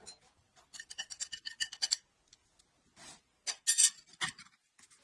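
Close-up scratchy clicking and scraping of tableware being handled: a porcelain plate and chopsticks. Quick runs of small clicks are followed by a few louder knocks about three and a half seconds in.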